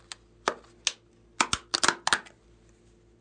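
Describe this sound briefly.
Small plastic packet being torn open by hand, its wrapper crinkling.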